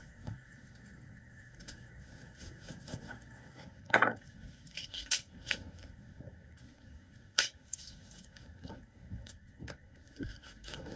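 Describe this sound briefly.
Butchering a raw carcass with a knife on a wooden cutting board: meat tearing as it is cut and pulled off the ribs, the blade scraping along bone, and scattered sharp knocks of knife and bones on the board.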